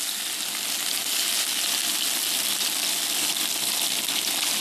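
Salmon and beef sizzling on the domed grill plate of an electric hot pot: a steady hiss with small crackling pops.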